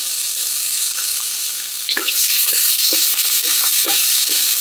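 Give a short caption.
Salted fish frying in hot oil in a steel wok.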